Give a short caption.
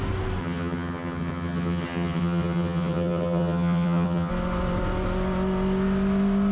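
TVR Vixen race car's engine heard from inside the cockpit at racing speed.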